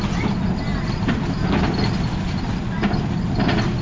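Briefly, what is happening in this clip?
Route bus engine and road noise heard from inside the cabin at the front as the bus cruises steadily, a constant low rumble with scattered sharp rattles and knocks from the bus interior.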